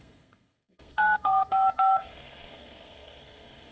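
Four touch-tone telephone keypad beeps in quick succession, each a two-note tone, about a second in, followed by a faint steady phone-line hiss and hum, as a saved voicemail is about to play.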